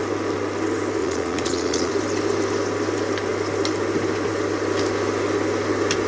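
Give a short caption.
Buchi (sesame balls) deep-frying in a pot of hot oil: steady bubbling with scattered small crackles and pops.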